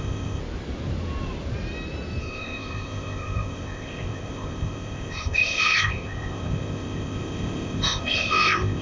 Necoclí, Antioquia, Colombia - Deriva sonora en las playas de Necoclí
A soundwalk around one of Necocli's beaches.
The record was taken during the month of December 2014 on a trip around the Urabá region, Colombia.
11 December 2014